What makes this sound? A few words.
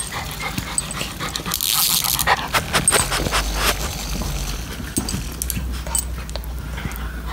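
dog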